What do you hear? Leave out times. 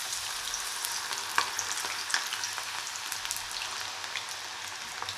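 Zucchini halves deep-frying in hot oil.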